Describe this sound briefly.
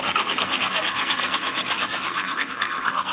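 Teeth being brushed with manual toothbrushes.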